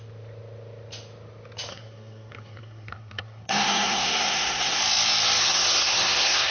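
A few light knocks over a low steady hum, then about two-thirds of the way in a circular saw starts abruptly and runs loud, cutting through a wooden fascia board.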